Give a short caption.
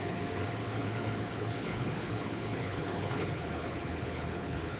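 A small metal-melting furnace's burner running with a steady, even rush and a faint steady hum while copper and tin melt for bronze casting. There are a couple of faint clicks along the way.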